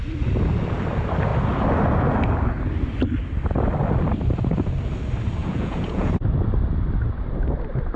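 Wind buffeting an action camera's microphone as a wakeboarder is towed fast across the water, mixed with the hiss of spray off the board. The sound changes abruptly about two-thirds of the way through.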